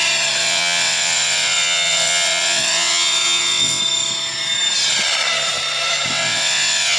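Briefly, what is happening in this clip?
Radio-controlled model helicopter in flight.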